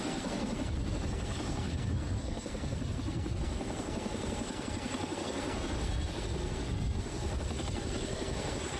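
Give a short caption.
CH-47 Chinook tandem-rotor helicopter with GE T408 turboshaft engines flying and hovering low. Loud steady rotor and engine noise with a thin high whine on top.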